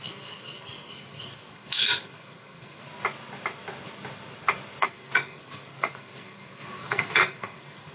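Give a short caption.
A steel spoon clicking, tapping and scraping against a pan and a glass dish as spice paste is scooped out and spread.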